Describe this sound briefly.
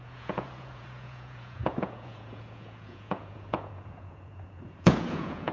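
Fireworks going off: a string of separate bangs over a steady hiss.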